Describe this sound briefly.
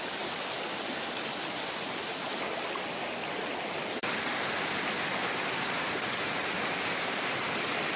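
Rushing water of a rocky forest stream and small waterfall cascading over stones, a steady, dense rush.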